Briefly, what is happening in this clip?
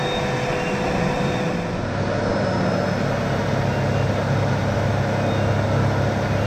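Steady mechanical hum and hiss of a submersible's cabin machinery during descent, with faint short high beeps now and then.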